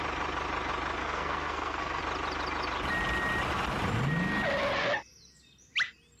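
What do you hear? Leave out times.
A vehicle's motor running steadily with a thin steady whine.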